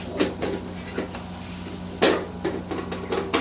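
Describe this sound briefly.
Screwdriver working the cover screws out of a steel electrical panel board: a run of sharp, irregular metallic clicks and clinks of tool, screw and sheet-metal cover.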